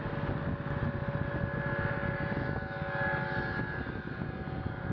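A vehicle running: a steady mechanical drone with a low rumble and a few held tones.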